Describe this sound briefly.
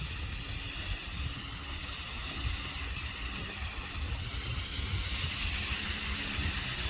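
Street traffic running on a snowy, slushy road, a steady hiss of tyres and engines, with an uneven low rumble of wind on the microphone.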